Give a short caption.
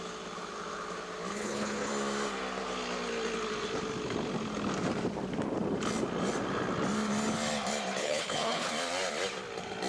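Beta 50cc two-stroke minitrial motorcycle engine revving up and down over and over as it is ridden over rough ground.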